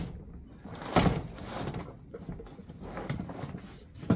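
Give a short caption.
Dry dead plant debris rustling and crackling as it is pulled up by hand and stuffed into a large sack, with a few sharp knocks.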